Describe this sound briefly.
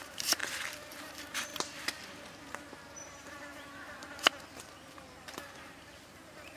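Knife cutting vegetables on a wooden chopping board.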